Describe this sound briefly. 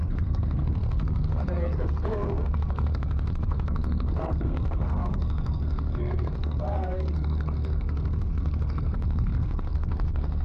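An abra water taxi's engine running steadily under way, a loud low drone mixed with rushing water and wind noise.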